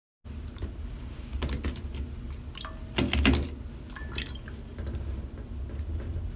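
Sardines being handled and rinsed by hand in a glass bowl of water: small splashes, drips and clicks, starting under half a second in and loudest a little past halfway.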